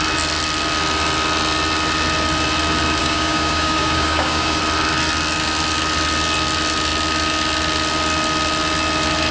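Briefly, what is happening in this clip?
Woodworking machine running steadily: an even, continuous machine noise with a steady high whine over a lower hum.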